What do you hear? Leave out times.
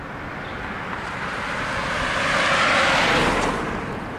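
Cars passing close by on a two-lane road, tyre and engine noise rising and falling as each goes past.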